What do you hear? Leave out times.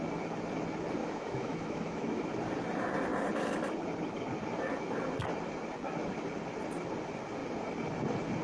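Steady background hiss of room noise.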